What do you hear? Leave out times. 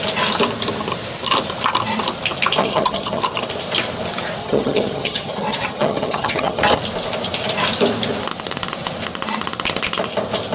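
Steady frying sizzle from a toy cooktop, with many small clicks and taps of plastic toy vegetables and a plastic spatula knocking in the toy pan.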